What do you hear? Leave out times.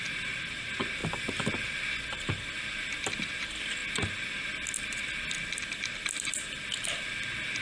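Eurasian red squirrel rummaging in a bowl of sunflower seeds and cracking their shells: scattered sharp clicks and rattles of seed husks, bunched at a few moments, over a steady hiss.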